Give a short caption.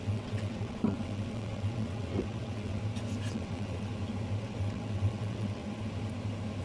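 Steady low hum of a running electric oven's fan.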